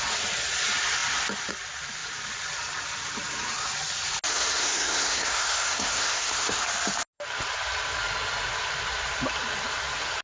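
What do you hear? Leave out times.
Chicken pieces with onions and spices frying in a steel kadhai, sizzling steadily, with a metal spatula scraping and knocking against the pan a few times.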